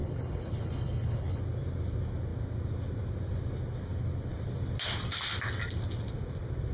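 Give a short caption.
Steady low background hum.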